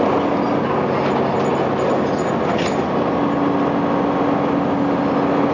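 A 2002 Blue Bird CS transit bus on the move, heard from inside the cabin: its Cummins ISC diesel and Allison automatic transmission run with road noise. The drone changes note about halfway through, and a few brief rattles sound.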